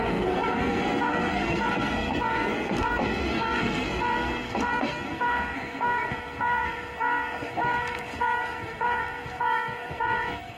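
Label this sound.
crossing bell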